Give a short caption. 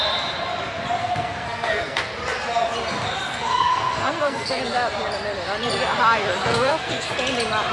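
Basketball bouncing on a hardwood gym floor, mixed with voices of players and spectators, echoing in a large hall.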